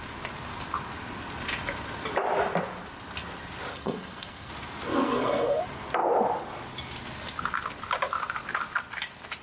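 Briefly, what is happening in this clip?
Slices of beef sizzling steadily on a hot grill plate.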